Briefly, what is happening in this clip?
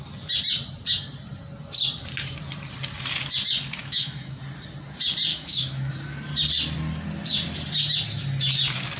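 Small plastic seed packet rustling in short shakes, often in quick pairs, as maize seed is shaken out of it by hand.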